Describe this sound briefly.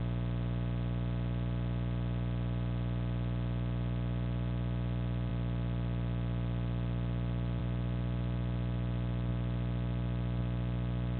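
Steady electrical hum: a dense stack of unchanging tones that holds level throughout, with no owl calls or other sounds standing out.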